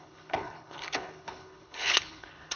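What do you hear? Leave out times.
Stanley Yankee spiral ratchet screwdriver driving a screw into a wooden plank: a quick run of ratcheting clicks.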